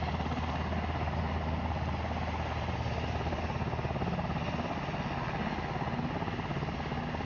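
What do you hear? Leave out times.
Helicopter engine and rotor running, a loud steady low drone.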